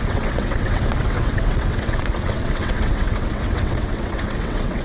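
Truck rolling slowly along a gravel road: steady crackle of tyres on gravel over a low road and engine rumble.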